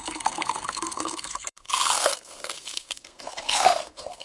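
Loud crunching and crackling: a dense crackle for about two seconds, a brief break, then three separate crunchy bursts.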